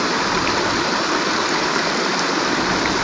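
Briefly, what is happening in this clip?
Small stream running over a rocky riffle in a low cascade: a steady rush of water.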